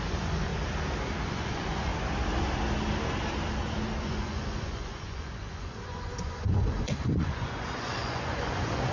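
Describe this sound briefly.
Steady low hum with handling noise.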